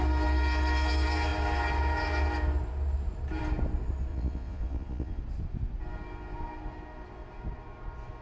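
A passenger train's horn, sounded from the lead locomotive as the train pulls away: one long blast, a short one, then another long one. Under it, the low rumble of the train on the rails fades away.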